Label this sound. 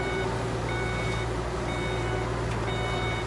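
reversing alarm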